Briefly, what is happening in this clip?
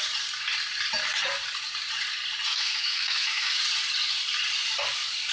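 Meat chunks sizzling as they brown in a cast-iron skillet, a steady high frying hiss. A spatula knocks and scrapes against the pan now and then as the pieces are turned.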